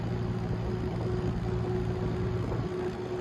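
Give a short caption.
Vintage tractor engine running steadily on the move: a constant low drone with a steady higher hum over it and rough rumble underneath.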